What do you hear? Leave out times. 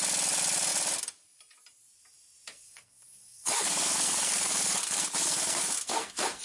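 Scattered clanks and knocks of tools on metal.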